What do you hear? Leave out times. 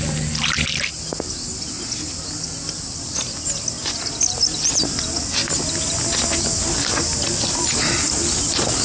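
Open-air countryside ambience.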